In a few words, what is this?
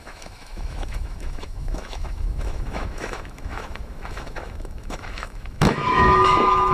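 cannon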